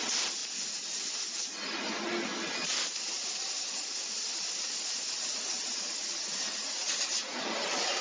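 Laser tube-cutting machine cutting a metal tube: a steady hiss of assist gas at the cutting head, with a few short louder swells.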